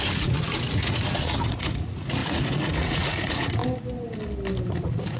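A plastic bag worn over a hand crinkling and rustling as the hand handles a cat, louder for the first four seconds or so, then quieter. A short, faint falling call is heard near the end.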